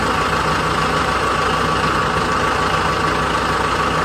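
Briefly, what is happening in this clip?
Heavy engine running steadily at idle, a dubbed-in engine sound rather than anything from the hand-pushed plastic toys.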